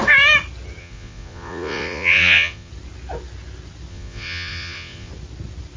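Kittens mewing: a short, high, wavering mew at the start, a second about two seconds in, and a fainter one a couple of seconds later.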